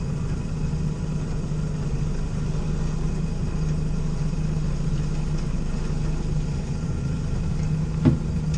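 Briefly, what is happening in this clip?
Outboard motor running steadily at trolling speed, a constant low hum.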